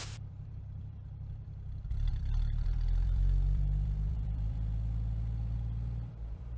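A jeep engine running with a low, steady rumble that grows louder about two seconds in, holds, and eases off near the end. A short burst of noise comes first, at the very start.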